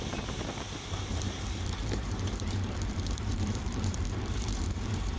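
Wind buffeting the microphone of a bike-mounted action camera in a fast pack of racing bicycles, a low steady rush that gets louder about a second in as the rider speeds up. Scattered sharp ticks are heard through the middle.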